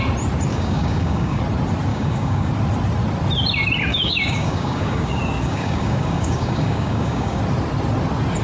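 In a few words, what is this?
eastern bluebird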